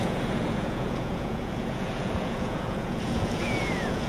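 Small waves washing onto a sandy Great Lakes beach, a steady wash of surf with some wind noise on the microphone. A short falling whistle sounds briefly near the end.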